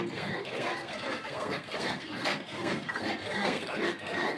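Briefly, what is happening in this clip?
Rock crusher running with rock going through it: a continuous clatter and grinding of stone, full of small knocks.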